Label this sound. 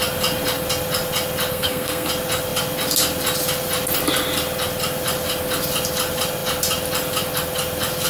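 model railway track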